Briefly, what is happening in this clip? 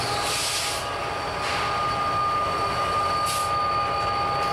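Diesel freight train led by an EMD SD60 and a GE C44-9W locomotive approaching and passing close by, with engine rumble and a steady high-pitched wheel squeal.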